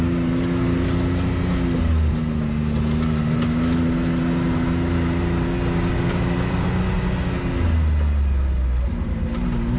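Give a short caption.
Can-Am Maverick X3 UTV's three-cylinder turbo engine running under way, its revs rising and falling with the throttle.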